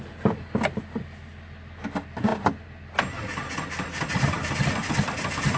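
Cold start of a 1988 Suzuki Samurai's swapped-in 1.6L VW diesel engine, glow plugs pre-heated: the starter cranks it over in even strokes, about three a second, and the engine catches about three seconds in, then runs and grows louder near the end.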